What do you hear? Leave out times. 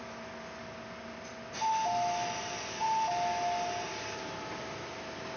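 Steady hum inside an MTR M-train car at a station stop.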